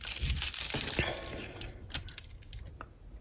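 Costume jewellery clinking and rustling as hands rummage in a pile of metal bangles, beads and chains, thinning after about a second and a half to a few light clicks as a metal bracelet is handled.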